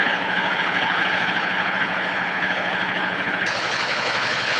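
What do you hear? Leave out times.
Diesel freight locomotive running steadily at idle with its exhaust stack on fire.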